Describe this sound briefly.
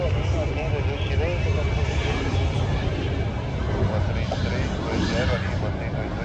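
Jet airliner engines giving a steady low rumble as an arriving airliner lands and rolls out on the runway.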